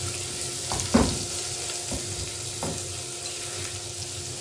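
Shredded vegetables sizzling in a non-stick wok, with a spatula scraping and knocking against the pan a few times in the first three seconds.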